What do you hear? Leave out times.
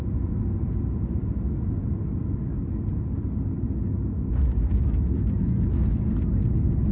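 Cabin noise inside a Boeing 737 MAX 8 during landing: a loud, steady rumble of the CFM LEAP-1B engines and airflow.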